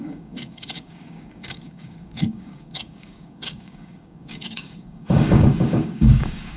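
Large tailor's shears cutting through jacket canvas, a crisp snip every half second to a second for about five seconds. Then rustling and handling of the cloth, with a couple of soft thumps, as the jacket front is moved on the table.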